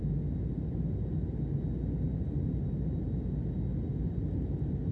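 Steady low drone of jet engines and rushing airflow, heard from inside an airliner's passenger cabin.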